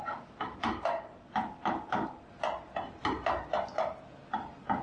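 A kitchen utensil tapping and knocking against cookware: a run of light, irregular knocks, about two or three a second, each with a short ring.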